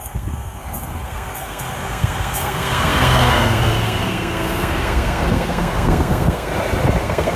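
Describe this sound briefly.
Long intermodal container freight train passing.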